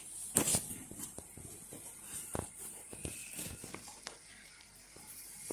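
Handling noise from a phone being picked up out of a cardboard box: a few scattered soft knocks and rustles, the loudest about two-thirds of half a second in.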